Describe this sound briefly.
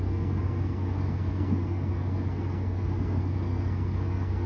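Steady running noise inside an Irish Rail Class 2800 diesel railcar under way.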